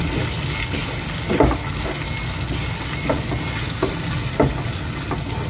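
Chilli sambal with squid frying in a pan, a steady sizzle, while a wooden spatula stirs and scrapes through it. A few sharp knocks break in, the loudest about one and a half seconds in.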